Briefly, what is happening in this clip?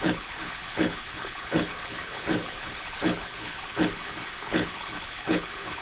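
Breville Nespresso Creatista Plus steam wand frothing milk in a stainless jug.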